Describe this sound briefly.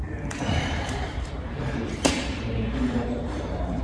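A man breathing hard from exertion in a gym.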